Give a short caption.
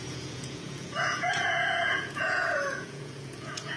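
Roosters crowing repeatedly, one call after another through the stretch.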